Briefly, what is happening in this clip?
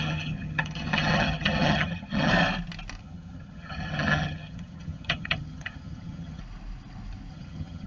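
Wind buffeting the microphone of a camera mounted on a small sailing dinghy, with a steady low rumble, while water splashes and rushes against the hull in irregular bursts. A few sharp knocks sound on the boat.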